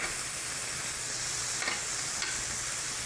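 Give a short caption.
Marinated pork riblets sizzling on a Brentwood indoor electric grill, a steady hiss. Several short clicks of metal tongs against the grill plate come as the pieces are turned.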